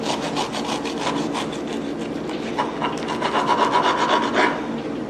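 Kitchen knife sawing back and forth through a grilled, crisp flour-tortilla wrap on a wooden cutting board: a quick, even run of scraping strokes, a little louder just before the end.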